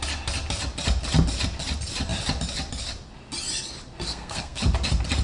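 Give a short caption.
Wire whisk beating thick barbecue sauce and grape jelly in a glass mixing bowl, its wires scraping and clicking against the bowl in quick, rhythmic strokes.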